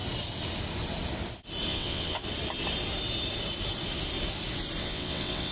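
Diced vegetables and corn sizzling in butter on a hot flat iron griddle over a gas burner, with a metal spatula scraping and stirring them. The sizzle is steady and cuts out briefly about one and a half seconds in.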